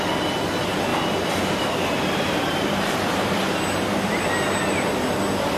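Loud, steady machine noise of a factory hall with a low hum. Faint whines rise and fall over it as the six-axis industrial robot arm moves, one arching up and down about four and a half seconds in.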